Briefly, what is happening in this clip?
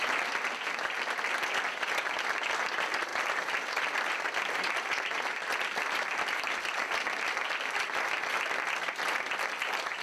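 Small audience applauding, a steady dense clapping that holds at an even level throughout.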